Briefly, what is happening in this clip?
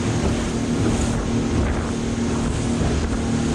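Boat motor running at speed with the boat under way, together with wind and rushing water.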